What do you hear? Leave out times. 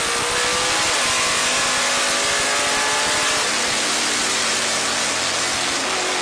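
Plymouth Duster drag car's engine at full throttle on a drag-strip pass, heard very loud from inside the car, its pitch climbing and breaking off several times through the gear changes.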